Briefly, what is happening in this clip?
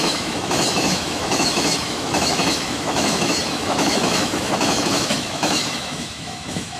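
Freight train of container wagons passing at speed, its wheels clattering over the rail joints in a steady, quick rhythm over a continuous rumble.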